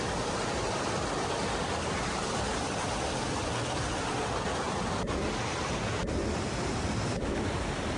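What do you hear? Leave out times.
Steady rush of water tumbling over rocks in a boulder-strewn river cascade.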